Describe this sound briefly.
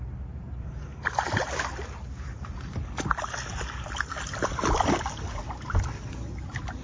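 Hooked largemouth bass splashing at the water's surface in irregular bursts as it is fought to the boat and landed, over a low steady hum.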